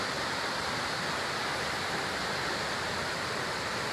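Small waves breaking and washing in on the shore: a steady rush of surf.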